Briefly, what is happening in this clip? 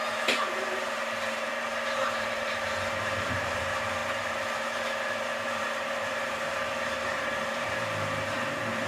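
Manual rail tile cutter scoring a floor tile.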